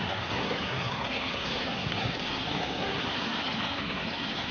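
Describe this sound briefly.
HO-scale model train running along its track, a steady mechanical rattle of wheels on rail and the drive, heard close up from on board the train.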